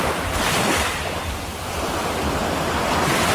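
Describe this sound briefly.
Ocean surf.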